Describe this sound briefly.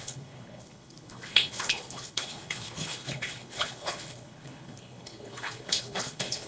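Bloom water from a shaving brush being splashed onto the face by hand over a sink: many faint, irregular splashes and drips.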